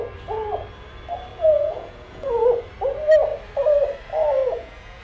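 A pug character's made-up gibberish voice: a run of about nine short, pitched syllables that rise and fall like speech but hold no real words, standing in for the dog's subtitled lines.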